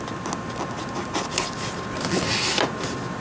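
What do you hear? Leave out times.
Pen writing on lined spiral-notebook paper: a continuous run of small, irregular scratches and taps as words are written.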